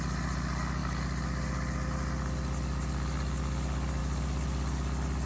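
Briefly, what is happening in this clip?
A small helicopter running on the ground, its engine droning steadily as the main rotor turns ahead of lift-off.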